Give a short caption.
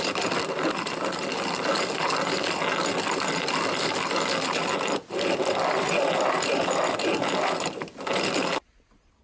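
A hand-spun train of black plastic and cast bronze gears on a wooden board, the teeth meshing in a fast continuous clatter.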